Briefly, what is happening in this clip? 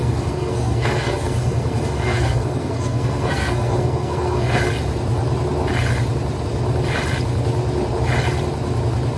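Electrolux Top 8 (LE08) top-loading washing machine running with its cabinet off, most likely in its 700 RPM spin. It gives a steady low motor hum.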